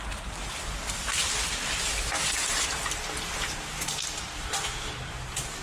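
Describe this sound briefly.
Footsteps scuffing and splashing through shallow water on the floor of a concrete drainage pipe: irregular sharp taps and small splashes over a steady low rumble.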